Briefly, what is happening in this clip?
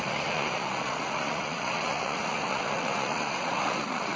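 Steady rush of a high-pressure water jet from a hose blasting into an earth bank and splashing, over a constant engine hum.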